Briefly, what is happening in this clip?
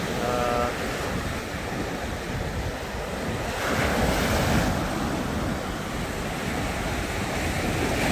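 Sea surf breaking on a sandy beach.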